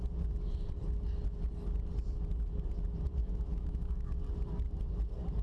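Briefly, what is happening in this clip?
Steady low rumble in the cabin of an Airbus A319 rolling out on the runway after touchdown, with the engines and wheels slowing the aircraft.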